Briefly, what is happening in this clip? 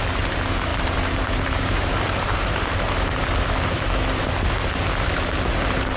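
Steady rain falling, with a dense patter of raindrops close by. A faint, low, steady hum runs underneath.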